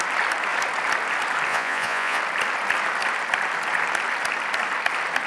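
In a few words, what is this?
applause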